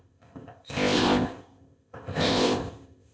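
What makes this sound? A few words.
cordless drill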